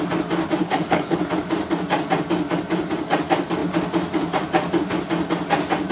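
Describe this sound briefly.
CNY E900 embroidery machine stitching in a test run after repair, its needle mechanism ticking in a fast, even rhythm over a steady motor hum. It is running smoothly, without skipping stitches.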